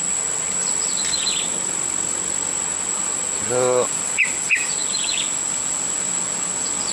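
Steady high-pitched insect drone with faint bird chirps. About four seconds in comes a brief low hum, then two sharp clicks about a third of a second apart, the loudest sounds here.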